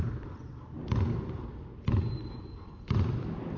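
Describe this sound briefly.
Basketball dribbled hard on a concrete court: sharp bounces in a steady, even rhythm, as in a continuous ball-handling drill.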